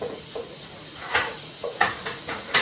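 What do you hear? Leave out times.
Wooden spoon stirring a flour-and-oil roux in a stainless steel pot, with irregular clicks and knocks of the spoon against the pot over a steady faint sizzle as the roux cooks toward a nut-brown colour.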